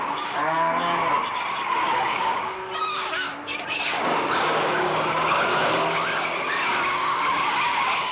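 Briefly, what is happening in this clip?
Film-soundtrack car sounds: an engine running with wavering tyre squeals.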